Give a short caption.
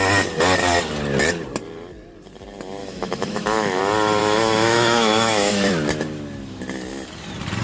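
Yamaha RX two-stroke motorcycles revving hard as they ride past one after another, the engine note climbing and falling several times with brief lulls between bikes.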